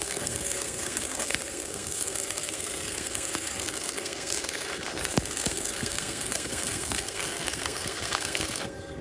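Stick-welding (shielded metal arc) arc crackling and sizzling steadily as the electrode lays a bead joining two overlapped steel rods, with one sharp pop about five seconds in. The arc cuts off suddenly near the end.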